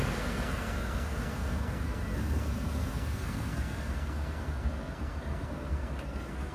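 Steady low outdoor rumble as the light show's soundtrack fades out. Near the end a single voice whoops with a rising cry as the crowd's cheering begins.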